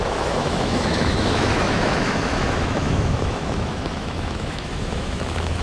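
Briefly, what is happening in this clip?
Strong storm wind gusting over the microphone with a deep buffeting rumble, mixed with the hiss of heavy rain.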